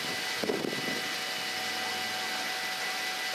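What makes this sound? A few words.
traffic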